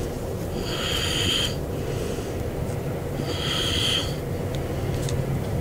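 A man breathing audibly through his nose close to the microphone, a hissy, slightly whistling breath about every two and a half seconds, over a low steady hum.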